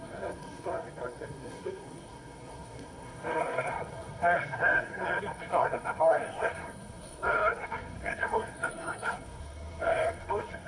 RIOT/Istanbul Feruza cafe
People are showing their indignation about the police brutality during the Gazi park event, several people are still into coma due to abuse of violence.
Firuzağa Cami Sokak, Beyoğlu/Istanbul Province, Turkey, August 2013